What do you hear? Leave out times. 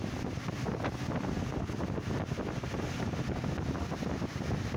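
Tuk-tuk engine pulling away and accelerating, its pitch climbing through the gears with sudden drops at the gear changes.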